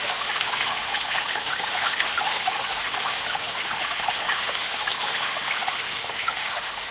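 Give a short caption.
Shallow stream running steadily over stones, an even, bright rush of flowing water.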